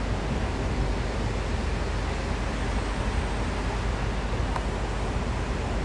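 Steady rushing noise of a double-deck passenger train rolling slowly through the station, with a few faint clicks.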